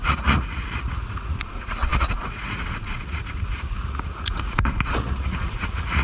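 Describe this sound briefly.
Wind buffeting the microphone, a steady low rumble, with a few short clicks and rustles of handling.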